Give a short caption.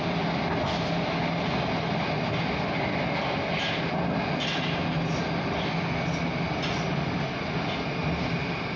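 Moskva-2020 metro train running at speed, heard from inside the car: a steady rumble of wheels on rail and running gear.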